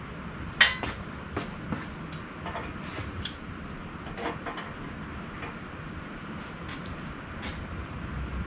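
Scattered metallic clicks and clinks from the work of lowering the transaxle out of the car, with one sharper knock about half a second in and a low rumble near the end.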